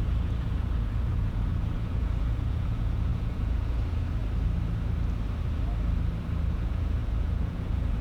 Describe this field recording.
under the east cliff ... incoming tide ... lavalier mics clipped to bag ... bird calls from ... rock pipit ... sand martin ... fulmar ... herring gull ... lesser-black backed gull ... all sorts of background noise ...